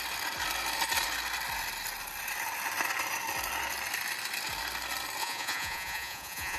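Orange Daytona steel floor jack being towed on its wheels over cracked asphalt, giving a continuous clattering, rattling roll.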